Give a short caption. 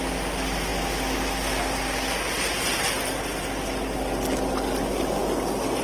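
Waves washing and water sloshing among tidepool rocks, recorded binaurally, with a low steady hum of held tones underneath.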